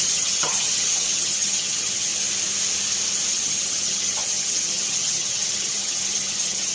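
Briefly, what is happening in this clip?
Tomatoes, onion and garlic frying in oil in a frying pan, a steady sizzle, while a wooden spatula stirs them.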